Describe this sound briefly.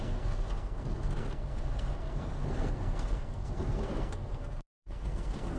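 Steady in-cabin road noise of a car driving on a rain-wet highway: low engine and tyre rumble with a hiss of tyres on wet asphalt.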